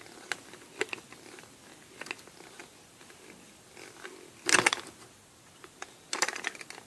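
Small twist drill bit turned by hand into hard plastic, cutting with irregular crunching and creaking crackles, the loudest burst about four and a half seconds in and another run of crackles near the end.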